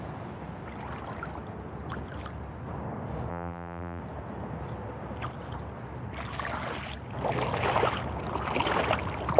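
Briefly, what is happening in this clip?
Rubber boots splashing and sloshing through shallow muddy water.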